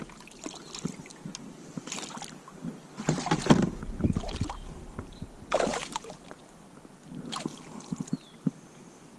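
A bass splashing in a landing net at the side of a kayak while it is handled for unhooking: several separate splashes and rustles, the loudest about halfway through, then a few light knocks near the end.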